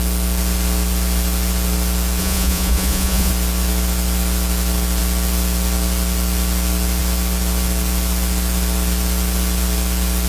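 Steady low electrical mains hum with a faint hiss underneath; no singing or speech is heard.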